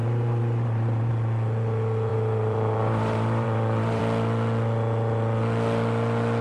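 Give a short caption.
Ford 2.0 Zetec four-cylinder engine of an MG Midget at racing speed, heard from the open cockpit.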